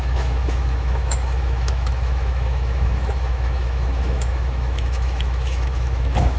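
A steady low hum, with scattered light clicks and one louder knock near the end as the metal engine mount is handled on the bench.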